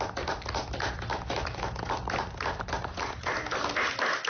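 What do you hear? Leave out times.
Applause from many people clapping, recorded separately on home webcams and mixed together into dense, rapid claps.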